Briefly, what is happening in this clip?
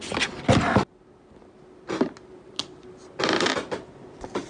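Small objects and packaging handled with scattered clicks and rustles.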